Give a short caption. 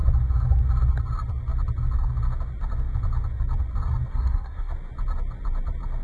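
Low, fluttering rumble with faint scratchy ticks: room sound slowed down and deepened in slow-motion playback, with no bark.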